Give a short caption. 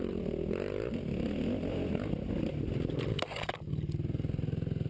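Dirt bike engine running and revving, its pitch rising and falling.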